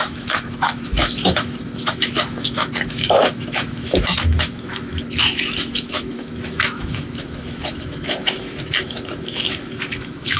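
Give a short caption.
Close-miked eating: irregular biting, chewing and wet mouth clicks, along with the squish of fingers mixing curry-soaked rice.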